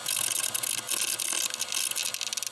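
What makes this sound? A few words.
hand saw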